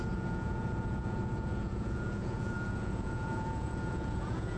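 Fast ferry's engines droning steadily, heard inside the passenger cabin: a low rumble with two steady whining tones above it.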